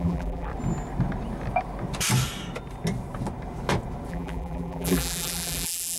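Scania truck's air brakes hissing twice, a short blast and then a louder one of about a second, with small clicks in the cab. The diesel engine's idle rumble stops near the end as the truck is switched off.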